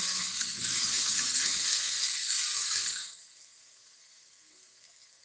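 Garlic clove frying in a thin film of hot oil in an aluminium pot, sizzling as it is stirred with a silicone spatula. The sizzle drops to a faint high hiss about three seconds in.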